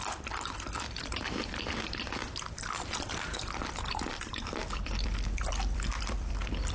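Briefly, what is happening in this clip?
Crunchy, wet chewing and biting of raw seafood sashimi (gizzard shad, spoon worm and abalone).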